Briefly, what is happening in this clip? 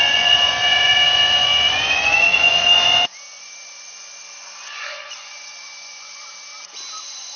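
Milwaukee M18 cordless drill with a 3/32-inch bit drilling a small hole into the side cover of an e-bike's rear hub motor.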